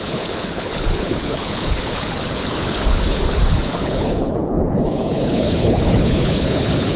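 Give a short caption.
Whitewater rushing and churning around a packraft running a river rapid, with wind buffeting the microphone.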